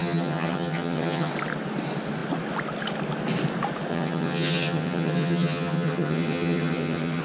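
Gentle river water and light wind around a wading angler, with faint rustles and scrapes of fly line being stripped and handled a few times.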